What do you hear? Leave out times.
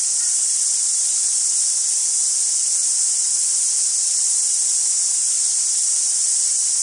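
Dense chorus of insects: a steady, high-pitched shrill that never lets up. A few faint bird chirps come through now and then.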